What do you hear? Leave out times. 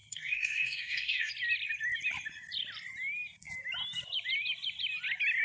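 European goldfinch singing: a fast, twittering run of high, jumbled notes in long phrases, broken by a few short pauses.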